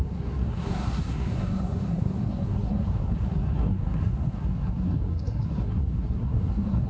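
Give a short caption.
Steady low rumble of a moving road vehicle, engine and road noise from riding along a road.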